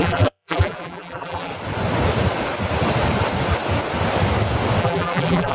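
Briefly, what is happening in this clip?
A large waterfall pouring over a rock ledge: a steady, heavy rush of falling and churning water, with wind buffeting the microphone.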